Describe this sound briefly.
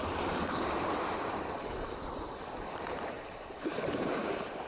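Small sea waves breaking and washing up a pebble beach in surges, with wind buffeting the microphone.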